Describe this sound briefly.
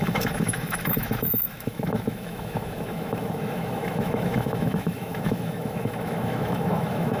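Mountain bike riding fast downhill over a loose gravel and dirt trail: tyres rolling and crunching over stones, with the bike clattering and knocking over the bumps in a steady rush of noise.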